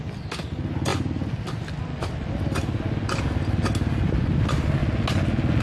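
A small engine running steadily, slightly louder toward the end, with sharp clicks or knocks scattered over it.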